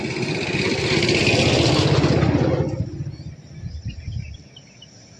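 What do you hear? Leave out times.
A motor vehicle's engine passing by.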